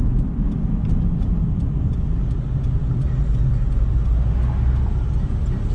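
Steady low rumble of a car's engine and tyres heard from inside the cabin while driving slowly through town, with faint regular ticks.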